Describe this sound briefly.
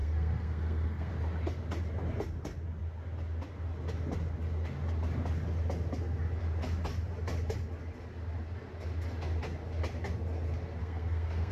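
Wheels of a moving passenger train clattering on the rails, with irregular sharp clacks as they pass over rail joints.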